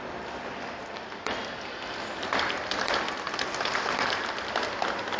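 Scattered hand claps from an audience over a steady hum of crowd noise, with a single clap about one and a half seconds in and a denser spell of clapping from about two and a half to four seconds in.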